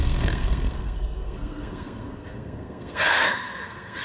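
A woman's sharp gasp about three seconds in, the loudest sound, after a low rumble and hiss fade out over the first second and a half.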